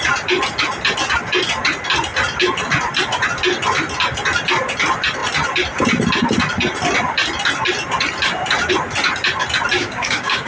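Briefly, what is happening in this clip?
Mechanical clock ticking faintly in a quick, steady rhythm.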